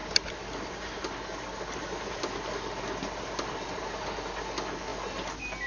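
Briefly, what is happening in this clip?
HP Photosmart D5160 inkjet printer printing: the paper feed and print-head carriage run with a steady whirr and faint ticks.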